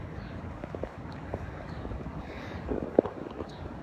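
Bicycle riding noise: a steady low rumble with scattered light clicks and rattles, and one sharper click a little after three seconds in.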